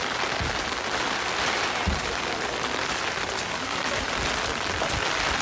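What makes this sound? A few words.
rain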